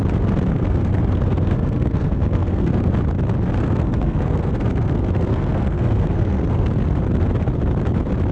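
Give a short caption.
Harley-Davidson motorcycle cruising at steady road speed: low engine rumble under heavy wind rush on the microphone, unchanging throughout.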